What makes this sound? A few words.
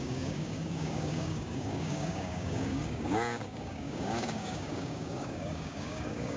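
dirt bike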